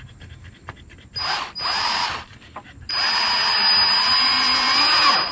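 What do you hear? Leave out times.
Cordless drill driving a screw into a wooden 2x4.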